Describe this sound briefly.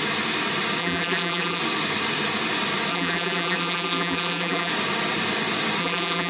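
Takara Dance TDA-6B car-audio speaker hissing steadily as it plays pink noise for a loudness measurement.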